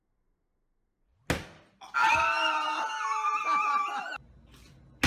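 A sharp knock, then people screaming excitedly for about two seconds, then another sharp knock near the end.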